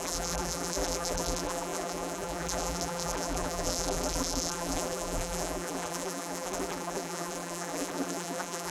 stalking through the frozen march I encountered some strange flipping-flopping sound. After short investigation I discovered that it is produced by half torn-off birch bark rapidly waving in the blizzard
Lithuania